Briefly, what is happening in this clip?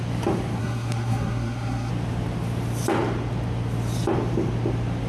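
A few short, sharp knocks in a kitchen.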